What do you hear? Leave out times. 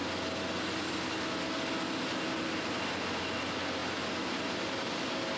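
Ship's engine-room machinery running steadily with the main engine stopped and the boilers in operation: a loud, constant hum carrying several steady tones.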